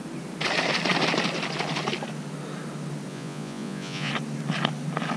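Seasoning containers handled on a table: a rapid rattle for about a second and a half, then a few short scrapes and two sharp clicks as a plastic screw cap is twisted on a jar.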